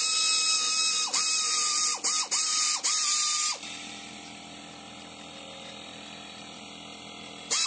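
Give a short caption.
Pneumatic air ratchet running, a steady air hiss with a motor whine, as it works on the stubborn traction-bar hardware on a leaf spring.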